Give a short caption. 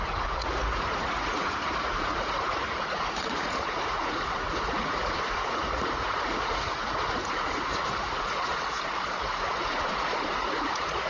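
Steady rushing and burbling of flowing river water.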